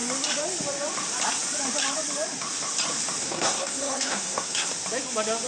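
Fresh squid sizzling in a large wok while being stir-fried with a metal spatula and ladle. The utensils scrape and knock against the pan a few times a second over a steady sizzle.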